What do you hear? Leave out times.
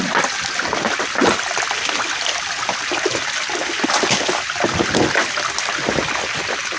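Thin water trickling down a rock face, a steady light hiss, with scattered sharp clicks and crackles over it.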